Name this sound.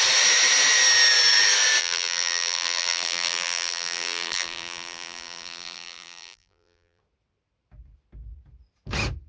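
angle grinder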